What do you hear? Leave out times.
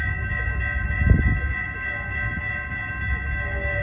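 Railroad crossing warning bell ringing steadily, warning of an approaching train, over a low rumble of wind and traffic.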